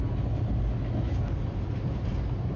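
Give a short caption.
Steady low rumble of a moving vehicle heard from inside.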